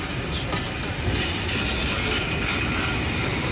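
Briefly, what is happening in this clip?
Railway passenger coaches rolling slowly past, wheels clicking over rail joints.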